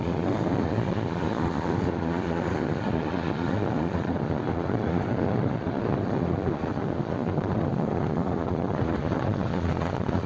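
Wind rushing over the microphone and road noise while riding an electric motor scooter at about 45 to 55 km/h: a steady, even rush with no engine note.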